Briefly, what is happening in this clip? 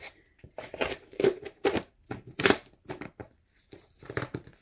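Plastic packaging crinkling and clattering as it is handled, in a series of short irregular bursts.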